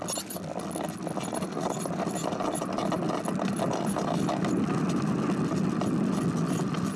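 Bicycle rattling as it is ridden along a road: a continuous rumble with many small clicks and knocks.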